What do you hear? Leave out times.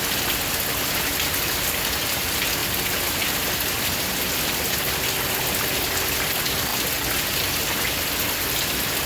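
Steady rain falling outside a window, with scattered drops ticking sharply on nearby surfaces and a couple of louder drop hits.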